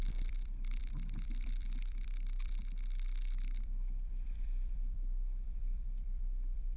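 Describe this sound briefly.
A small fishing boat's engine running steadily under way, an even low hum.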